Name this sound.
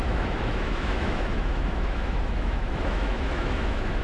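car interior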